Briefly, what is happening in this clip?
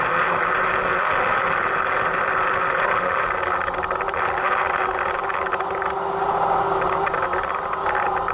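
DJI Phantom quadcopter's electric motors and propellers whining steadily at close range, with gusty wind on the microphone.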